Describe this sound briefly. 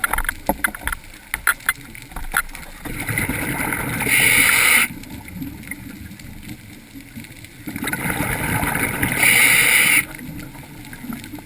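Underwater sound of scuba breathing through a regulator.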